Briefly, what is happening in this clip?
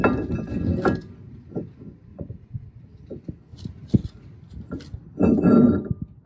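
Steel disc brake rotor and wheel adapter being handled and fitted onto a front hub: irregular metal clinks and clangs, a few of them ringing briefly.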